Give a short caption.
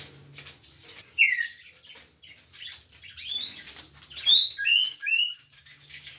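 Tropical mockingbird singing.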